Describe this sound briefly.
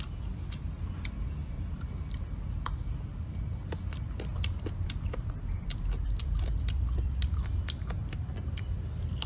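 Close-up chewing of crunchy animal ear, the cartilage crunching in many irregular sharp clicks.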